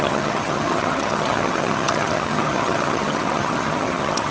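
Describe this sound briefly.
Steady rush of flowing river water.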